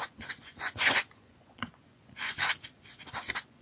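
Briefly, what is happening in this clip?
Drawing on paper.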